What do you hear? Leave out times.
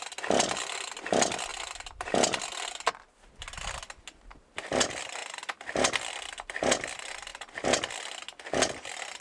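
Chainsaw being pull-started again and again: the recoil starter is yanked in a few strokes.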